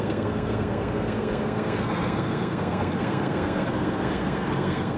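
Motorhome's engine running steadily with road and tyre noise while driving, heard from inside the cab.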